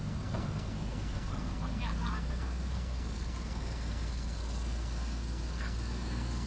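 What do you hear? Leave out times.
Open-sided zoo shuttle cart on the move: a steady low rumble from the ride, with indistinct voices over it.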